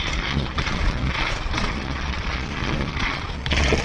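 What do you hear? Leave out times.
Mountain bike ridden over paving slabs and cobblestones: the tyres rumble and the bike rattles, with frequent sharp knocks over the bumps.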